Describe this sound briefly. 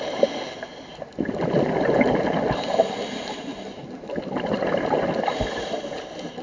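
Scuba diver's breathing through a regulator underwater.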